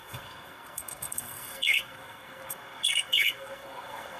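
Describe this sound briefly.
Small caged pet parrots giving short, sharp chirps, about seven in all, some in quick pairs.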